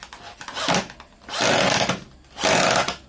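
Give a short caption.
Power drill boring into rubberwood, run in short bursts on the trigger.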